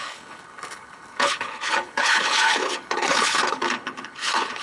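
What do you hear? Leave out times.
Tableware and cooking utensils clinking, tapping and scraping in irregular bursts, the handling noises of preparing or eating a meal.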